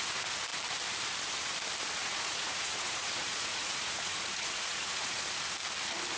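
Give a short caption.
Heavy rain falling steadily: a dense, even hiss with a few sharper drop ticks here and there.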